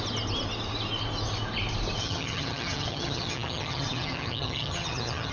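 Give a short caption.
Many small birds chirping and twittering without pause, over a steady low hum of background noise.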